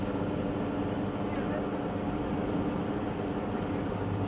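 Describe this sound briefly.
Car engine and road noise heard from inside the moving car's cabin: a steady low drone whose pitch shifts slowly.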